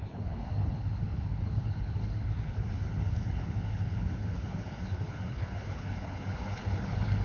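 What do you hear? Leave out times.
Cars driving past on a street.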